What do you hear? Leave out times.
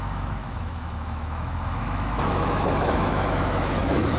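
Diesel engine of a Hyundai crawler excavator idling with a steady low hum.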